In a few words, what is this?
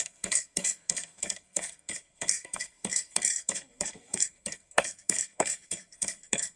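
knife chopping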